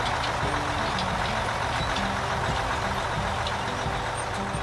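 Combine harvester's engine and machinery running steadily as it cuts a crop.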